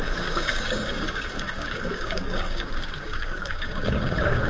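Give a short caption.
Scuba diver breathing through a regulator underwater: a short hissing inhale.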